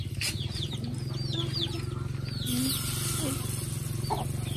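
Repeated short, falling peeps of chicks over a steady low motor hum. About halfway through, a higher frying hiss rises as batter goes into the hot oil in the wok.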